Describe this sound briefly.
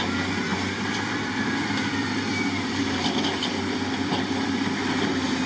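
Diesel engines of a dump truck and an SDLG L956H wheel loader running, rising and falling in pitch as they work.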